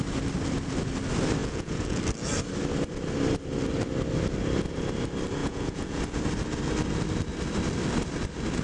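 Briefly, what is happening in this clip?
Kawasaki motorcycle engine running at a steady cruise, its pitch drifting gently up and down, under heavy wind rush and road noise on the microphone.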